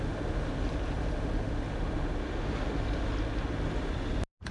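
A sailboat under power: a steady engine drone under water rushing past the hull and wind buffeting the microphone. It cuts off suddenly near the end.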